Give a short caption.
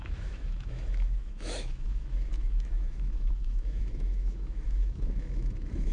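Mountain bike riding along a dirt trail: a steady low rush of wind on the microphone mixed with tyre noise, and scattered clicks and rattles from the bike.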